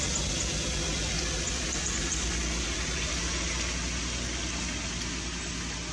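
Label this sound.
engine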